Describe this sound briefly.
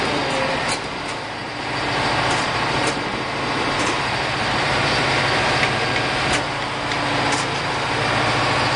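Diesel engines of heavy FTF trucks idling and running, Detroit Diesel-powered.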